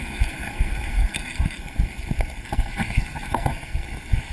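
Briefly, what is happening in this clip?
Small waves lapping and sloshing in shallow sea water around a wader.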